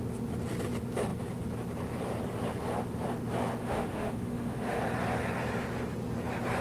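A knife sawing through a soft roll of sliceable cotton candy, with the hands pressing on the roll: a soft scratchy rubbing that builds from about two and a half seconds in and is densest in the second half. A steady low buzzing hum lies underneath.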